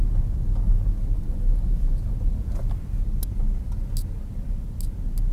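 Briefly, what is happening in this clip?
Steady low rumble of a car driving, heard from inside the cabin, with a few faint scattered ticks.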